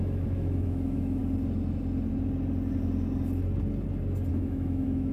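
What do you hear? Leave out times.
Hyundai wheeled excavator's diesel engine running steadily while the machine digs, heard from inside the cab.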